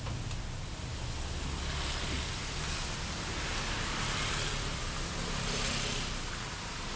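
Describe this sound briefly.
A car driving on a wet street in the rain, heard from a camera mounted on its hood.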